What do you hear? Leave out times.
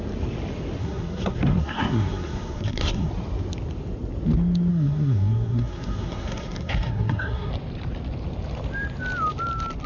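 Steady outdoor wind and water noise with a few sharp knocks and a brief low, falling groan-like tone.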